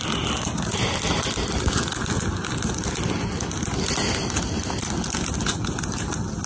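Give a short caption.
Christmas tree burning in an open bonfire: irregular crackles and pops from the burning branches over a steady low rumble.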